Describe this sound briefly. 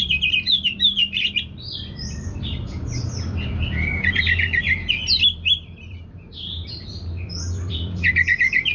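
Orange-headed thrush singing: loud, varied phrases of rapid high whistles and trills, one after another with short pauses between, over a steady low rumble.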